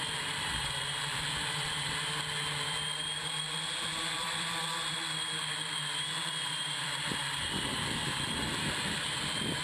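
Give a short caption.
Hexacopter's electric motors and propellers running in flight, close to the microphone.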